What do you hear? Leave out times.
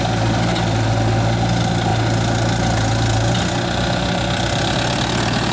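Diesel engines of a JCB 3DX backhoe loader and a Mahindra Yuvo 575 DI tractor running steadily as the backhoe digs and loads soil, with occasional sharp knocks.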